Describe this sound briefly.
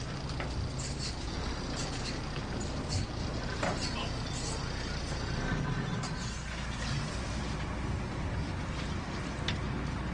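Steady low hum of a boat's engine running, with a few faint scattered clicks and knocks.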